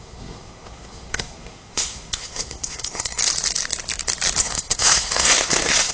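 A foil trading-card pack being torn open and crinkled by hand. There is one sharp crackle about one and a half seconds in, then a dense run of foil crinkling and tearing that peaks past the middle and stops shortly before the end.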